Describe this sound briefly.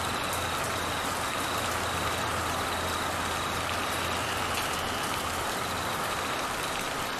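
Steady rain falling on trees, grass and flood water, an even hiss of drops.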